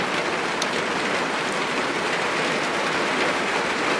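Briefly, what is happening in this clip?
Heavy rain falling steadily on a roof, an even unbroken hiss.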